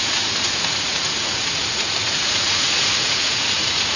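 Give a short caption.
Pork chops and fried rice sizzling steadily on a hot Blackstone flat-top gas griddle, a continuous even hiss with faint crackles.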